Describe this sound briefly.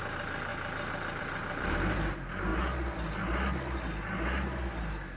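A loud clunk and a few clicks.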